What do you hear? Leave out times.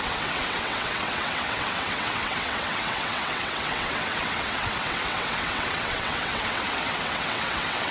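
Small woodland stream running high after a rain storm, its water rushing and splashing down rock-ledge cascades in a steady, even rush.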